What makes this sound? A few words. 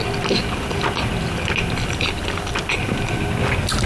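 machine; chewing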